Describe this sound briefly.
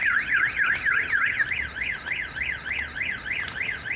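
Car alarm siren cycling through its tone patterns.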